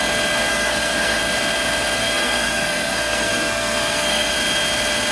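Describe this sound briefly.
Fire-truck engines and pumps running hard and steadily: a broad rush of noise with a few steady whining tones on top.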